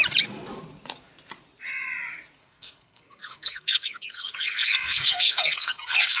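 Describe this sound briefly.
A flock of budgerigars (budgies) chattering, with rapid chirps, warbles and squawks overlapping.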